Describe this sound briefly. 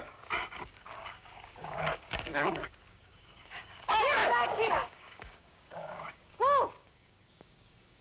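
A German shepherd dog barking and whining in repeated bursts, its cries rising and falling in pitch. The dog is distressed.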